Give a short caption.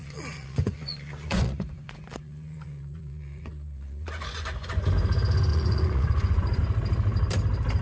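An engine idling with a few knocks.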